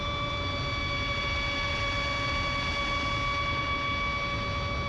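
Pro Boat Impulse 31 RC boat's brushless electric motor, on a 6S battery, whining at a steady high pitch as the boat runs at speed, over a low rushing rumble of water and spray against the hull.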